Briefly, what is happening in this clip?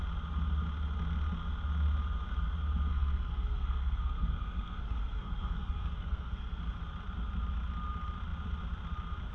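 Heavy truck's diesel engine running low and steady as the B-double reverses slowly, with a reversing alarm beeping steadily over it. The engine swells briefly a couple of times.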